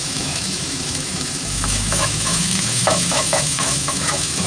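Minced garlic, ginger and onion sizzling in butter in a nonstick frying pan, with a spatula stirring and scraping them around. The sizzle is a steady hiss that grows a little louder about two seconds in, with short scrapes of the spatula in the second half.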